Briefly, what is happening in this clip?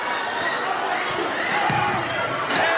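Live basketball game sound in a large gym: a ball dribbling on the hardwood floor under a constant mix of crowd and player voices.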